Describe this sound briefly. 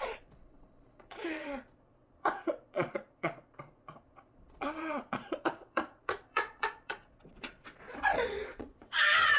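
A man laughing hard in runs of short, breathy bursts with pauses between them.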